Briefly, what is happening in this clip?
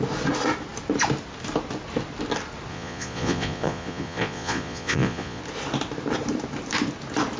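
Cardboard shipping box being handled and shifted about on a wooden shelf: scattered taps, scrapes and rustles.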